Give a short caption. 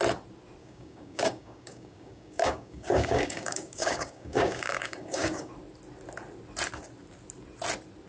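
Homemade PVA-glue slime with beads in it being squeezed and kneaded by hand, giving short wet pops and squelches.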